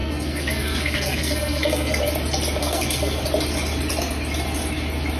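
Wine poured from a bottle into a stemmed wine glass, a steady stream of liquid filling the glass.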